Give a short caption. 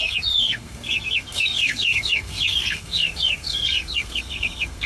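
A flock of six-week-old Brahma chicks peeping, with many short falling cheeps overlapping continuously.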